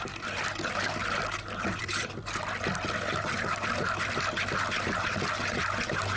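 Cold milk mixture being stirred briskly in a pot, liquid sloshing with quick, continuous scraping strokes; cocoa, starch, sugar and egg yolks are being dissolved in the cold milk before it goes on the heat.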